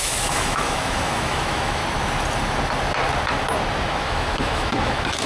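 Diesel pumping through a truck-stop pump nozzle into a tractor's aluminium fuel tank, a steady low rush and rumble. A few light clicks come near the end.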